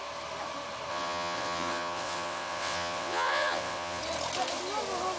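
Off-road trial jeep's engine running steadily under load as it crawls up a steep dirt slope. A man shouts loudly about halfway through, and fainter voices follow.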